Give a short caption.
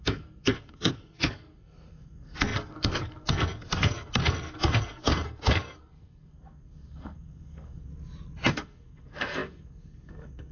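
Small hammer striking a wedge tool held in the seam of a corn head gearbox housing to split the housing apart.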